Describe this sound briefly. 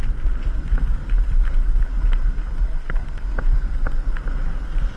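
Wind buffeting the microphone of a GoPro Hero 3 worn by a snowboarder riding fast downhill, a constant low rumble.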